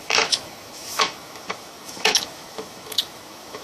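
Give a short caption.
Small plastic toy figurine tapped and hopped across a wooden tabletop: a string of sharp, irregular clicks, about a dozen.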